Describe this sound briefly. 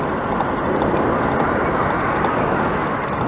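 Wind and road noise on a handlebar-mounted action camera while riding a road bicycle.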